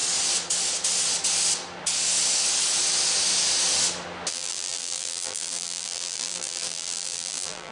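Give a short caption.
Gravity-feed air spray gun spraying paint: a loud, steady hiss that stops for brief moments many times as the trigger is let off and pulled again. A faint steady low hum runs underneath.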